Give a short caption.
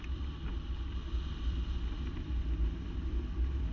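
Wind rushing over the microphone of a wing-mounted camera on a hang glider in flight: a loud, steady low rumble of air noise.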